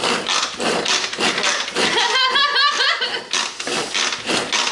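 Pampered Chef pull-cord manual food processor chopping yellow onions: its cord is yanked again and again, each pull a quick zip of the blades, about three or four a second. A person's voice breaks in briefly about two and a half seconds in.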